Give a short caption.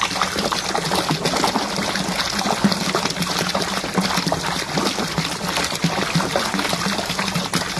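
Garden pond fountain: a jet of water pouring from a pipe and splashing steadily onto the pond surface.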